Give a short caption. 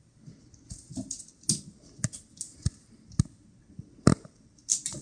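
A kitten scampering and pouncing on a hardwood floor after a feather wand toy: irregular light taps and clicks of paws and claws on the boards, with a few sharper knocks.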